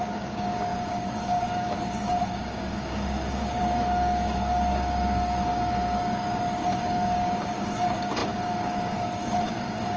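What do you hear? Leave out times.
Electric motor and hydraulic pump of a 24-ton hydraulic press running steadily while the ram squeezes a hot steel billet, giving a constant mid-pitched tone over a low hum.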